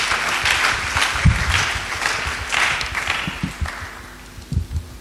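A congregation applauding, dying away over about four seconds, with a few low thumps from microphones being handled at the pulpit, the sharpest about one and a half seconds in.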